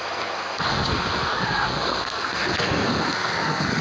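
Shallow river water rippling and splashing close to the microphone, getting louder about a second in, with low buffeting on the microphone.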